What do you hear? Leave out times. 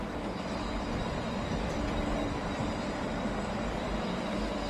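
Passenger train carriages rolling past on curving track: a steady rumble of wheels on rail with faint, high wheel squeal.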